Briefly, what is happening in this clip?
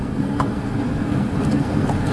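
Computer keyboard keys clicking as a word is typed.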